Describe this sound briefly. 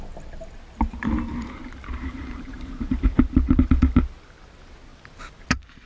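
Muffled underwater sound from a camera submerged in a small goldfish pond, with a steady low hum.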